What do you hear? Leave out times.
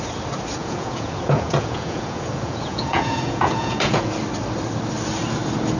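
Plastic air filter housing of a BMW 328i being handled and set back into the engine bay.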